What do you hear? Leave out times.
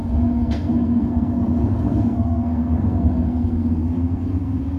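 STIB T4000 tram in motion, heard from inside.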